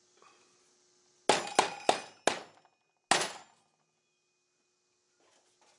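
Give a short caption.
A rubber mallet strikes repeatedly at a motorcycle rear brake disc to knock it loose from the wheel hub, in clusters of blows.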